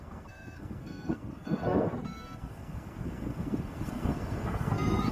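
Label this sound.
variometer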